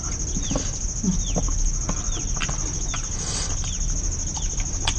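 Steady high-pitched insect trill, with a bird giving a run of short falling chirps and a few faint clicks.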